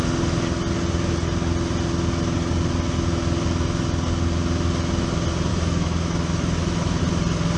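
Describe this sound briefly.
A single-engine light plane's piston engine and propeller running steadily in flight, heard from inside the cabin as a constant low drone with wind noise.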